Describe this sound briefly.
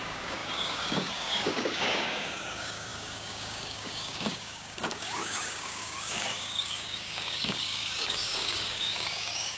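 Electric 1/10-scale short-course RC trucks racing on a dirt track: brushless motors whine up and down, with sharp knocks scattered throughout, over a steady low hum.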